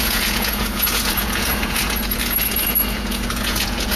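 Small plastic hardware bag crinkling as it is handled and opened, with the metal shoulder bolts and nuts inside clinking against each other in scattered light clicks.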